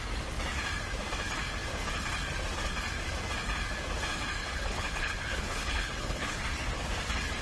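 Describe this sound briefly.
Freight train of hopper wagons passing close by over a level crossing: a loud, steady rumble and clatter of wheels on the rails.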